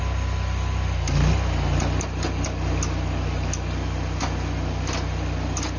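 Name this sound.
skid steer engine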